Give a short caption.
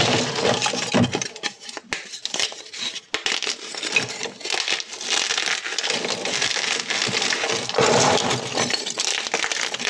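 Blocks of dyed gym chalk crushed and crumbled between bare hands: dense, irregular crunching and crackling as the blocks break into chunks and grind down to powder.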